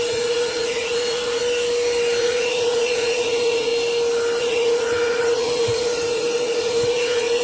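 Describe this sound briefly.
Ryobi P713 18-volt cordless handheld vacuum running steadily with its wide nozzle attachment, picking debris off car floor carpet: a constant motor whine over a rushing hiss of air.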